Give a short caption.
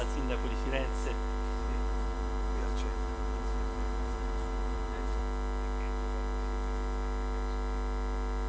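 Steady electrical mains hum with a row of even overtones.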